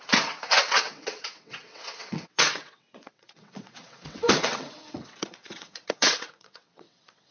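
A mock fight's sharp bangs and thuds, about half a dozen, irregularly spaced, with scuffling and rustling in between.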